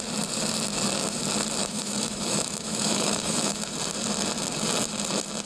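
Steady, loud hiss like static or white noise, with light crackle and a faint low hum underneath.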